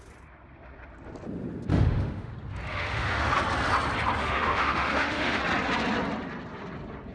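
Small aircraft's engine noise swelling from faint to loud, with a sudden low thud about one and a half seconds in, then a steady loud drone that eases off near the end.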